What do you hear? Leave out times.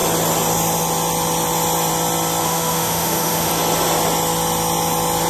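Greenworks Pro 3000 psi brushless electric pressure washer running steadily, its pump humming under the hiss of the high-pressure water jet as it blasts old stain off wooden deck boards.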